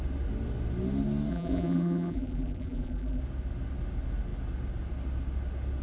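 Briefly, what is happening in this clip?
Steady low rumble of wind and road noise from a moving motorcycle.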